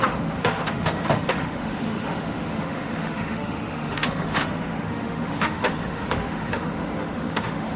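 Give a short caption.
JCB 3DX backhoe loader's diesel engine running steadily under load as the backhoe works, with scattered sharp clanks and knocks from the machine's arm and bucket.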